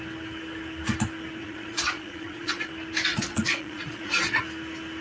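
Scattered light clicks and taps in small irregular clusters, over a faint steady hum.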